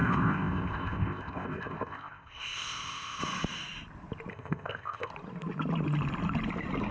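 Scuba diver breathing through a regulator underwater: exhaled bubbles bubbling and crackling, with a hissing breath about two and a half seconds in that lasts just over a second.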